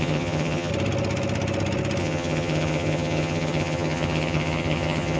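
Fishing boat's engine running steadily at close range: a loud, even, rapid chatter with a strong steady hum.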